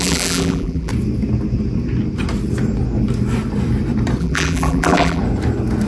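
Plastic wrapping rustling as it is pulled off the desk lamp, stopping about half a second in. Then quiet handling, with a couple of faint knocks near the end as the lamp's folded arms are swung open.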